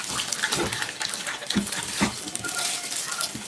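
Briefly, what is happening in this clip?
Golden retriever eating cooked meat from a bowl: irregular wet chewing and smacking, with scattered sharp clicks.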